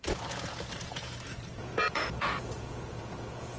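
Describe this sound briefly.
Cooking sounds: metal bowls, pans and utensils clinking and knocking, with liquid being poured into a stainless mixing bowl.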